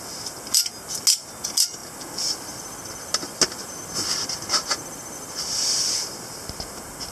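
Spring-driven blades of out-the-front automatic knives snapping, three sharp clicks about half a second apart a little after half a second in. They are followed by fainter clicks and rustling as the knives are handled and laid down.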